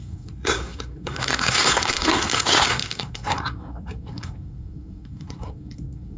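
A sharp click under a second in, then clear plastic wrapping crinkling for about two seconds as a photo-paper cartridge in its wrapper is handled, followed by a few faint ticks.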